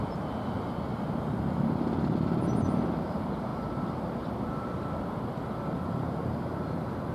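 Outdoor city background noise: a steady low rush, swelling briefly about two seconds in.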